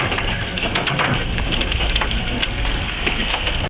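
Hailstones hitting a car's body and windscreen, heard inside the cabin: a loud, dense rattle of hard, irregular hits that cuts off suddenly near the end.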